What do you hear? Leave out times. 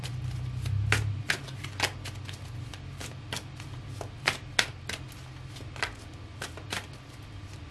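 A deck of tarot cards being hand-shuffled.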